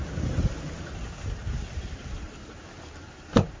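Wind buffeting the microphone, an uneven low rumble, broken about three and a half seconds in by one sharp click of a pickup truck's door latch as the handle is pulled.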